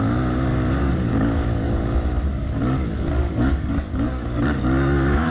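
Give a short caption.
Dirt bike engine being ridden hard off-road, its pitch rising and falling as the throttle is worked on and off.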